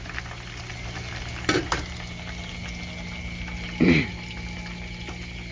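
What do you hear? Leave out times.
Frog pieces frying in hot oil in a wok, a steady sizzle.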